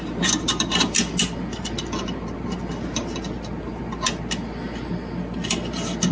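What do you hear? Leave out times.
Small metal clicks and taps as the brass spider of a model turntable, a ring of small HO-scale wheels on axles, is handled and fitted over the bridge's centre pin. Scattered single clicks.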